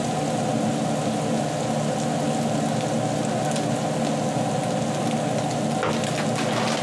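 Ground beef sizzling in a skillet, a steady frying hiss. About six seconds in there is a knock and a few clinks as the metal soup can is set down on the counter.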